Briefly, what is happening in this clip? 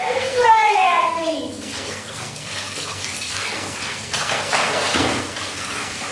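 Water from a wall tap running steadily, splashing onto a plastic toy held under the stream in a tiled shower room. Children's voices break in over it several times.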